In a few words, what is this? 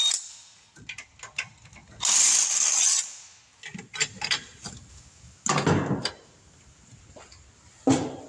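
power ratchet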